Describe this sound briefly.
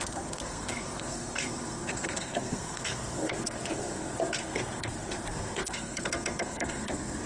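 Antique Vienna wall clock ticking: the escapement of its weight-driven pendulum movement gives a run of sharp clicks.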